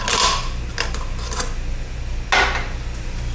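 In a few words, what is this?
ratchet wrench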